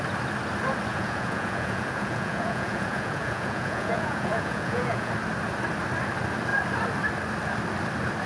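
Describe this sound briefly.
Steady rush of flowing water, with faint voices now and then.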